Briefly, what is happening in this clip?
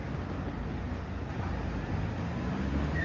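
Road traffic on a busy seafront road: a steady rush of passing cars.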